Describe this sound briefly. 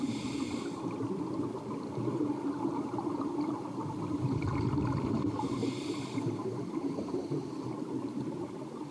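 A diver breathing through a scuba regulator underwater.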